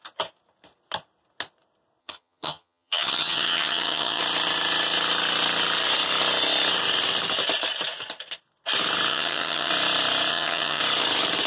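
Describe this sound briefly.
Corded electric jackhammer chiselling into the concrete footing around a steel fence-post bracket.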